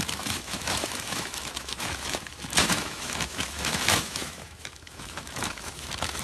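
Clear plastic bag crinkling and rustling as it is gripped and handled, with irregular crackles that are loudest a little past the middle and thin out near the end.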